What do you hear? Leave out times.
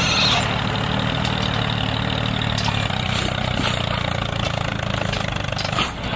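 Diesel tractor engine running steadily.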